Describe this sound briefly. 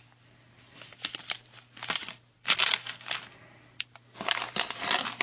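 A small cardboard box being opened and its contents unpacked: sharp clicks and taps of the lid and flaps.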